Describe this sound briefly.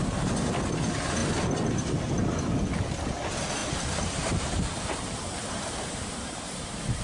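Small Beyer Peacock 2-4-0 steam tank locomotive moving slowly along the rails, a low rumble with scattered clanks from wheels and motion.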